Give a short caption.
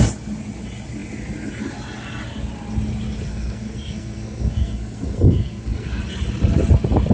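Forklift and truck engines running steadily in a loading yard.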